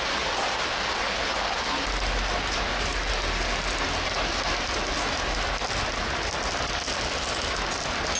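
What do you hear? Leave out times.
Charcoal briquettes being added to a clay jar oven.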